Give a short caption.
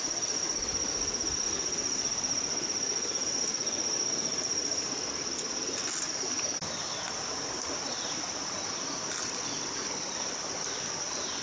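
Insects buzzing in a steady high-pitched drone, with a few sharp clicks scattered through.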